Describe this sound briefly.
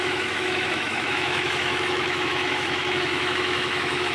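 Tractor diesel engine running steadily while pulling a seed drill across tilled soil, heard from the driver's seat.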